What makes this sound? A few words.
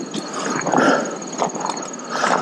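footsteps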